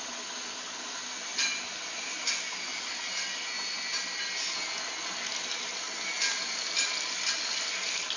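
Flour-coated chicken deep-frying in hot oil in a steel pot: a steady sizzle with scattered crackles and pops, growing a little louder over the seconds.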